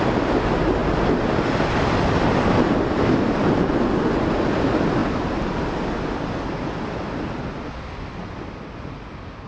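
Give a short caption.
Heavy wind rush over a motorcycle rider's microphone at very high speed.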